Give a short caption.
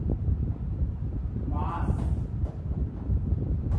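Chalk clicking and scraping on a blackboard as a sentence is written out, with a man's voice in short, drawn-out fragments, likely reading the words aloud as he writes, over a steady low rumble.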